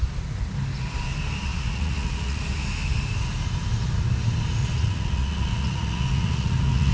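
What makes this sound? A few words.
rumble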